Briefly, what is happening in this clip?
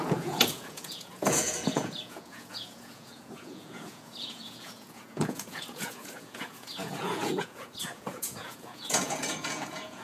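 A husky and a puppy at play, giving short dog vocalizations in irregular spells, mixed with scuffling knocks.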